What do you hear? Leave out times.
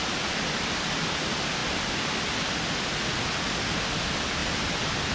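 Steady, even background hiss with no distinct sounds in it.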